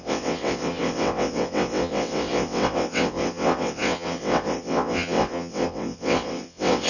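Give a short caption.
Gym equipment being handled.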